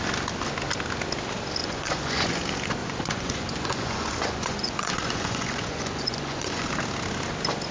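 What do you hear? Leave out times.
Irregular small clicks and taps of a hex screwdriver working metal screws through a fibreglass frame plate into standoffs.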